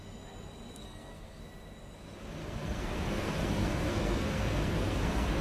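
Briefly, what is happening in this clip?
A train running on the station tracks.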